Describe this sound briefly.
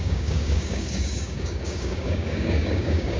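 A long freight train of covered hoppers, tank cars and lumber-loaded centerbeam flatcars rolling past close by: a steady low rumble of wheels on rail. Brief sharp high-pitched clicks and squeals from the wheels come now and then.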